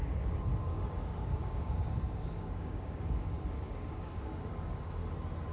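Steady low rumble of idling diesel trucks, with a faint steady whine over it.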